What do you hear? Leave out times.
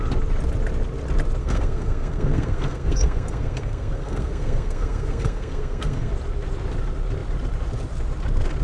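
A car driving slowly over a rutted, muddy dirt track, heard from inside the cabin: a steady low rumble of engine and tyres, with scattered knocks and rattles as the wheels drop into the ruts.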